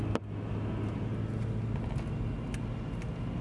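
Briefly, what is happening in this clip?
Buick 3.8-litre V6 of a 1987 LeSabre running under way with its hood removed, heard from inside the cabin.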